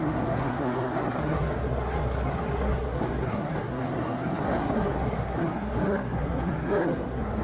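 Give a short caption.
Scania N230UD double-decker bus's five-cylinder diesel engine working hard at road speed, heard from inside the passenger saloon as a loud, steady drone whose pitch shifts a couple of times.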